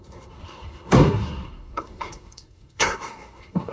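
Two sudden knocks, the louder about a second in and another at about three seconds, with a few faint clicks between, from handling metal parts and fittings at a steam boiler's controls.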